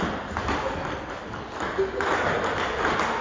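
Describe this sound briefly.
Table tennis ball being hit back and forth in a fast backhand rally: a rapid, steady run of light clicks as the ball strikes the bat and the table.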